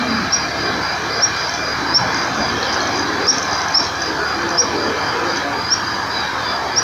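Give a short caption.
Outdoor insect and bird ambience: a steady high insect trill runs throughout.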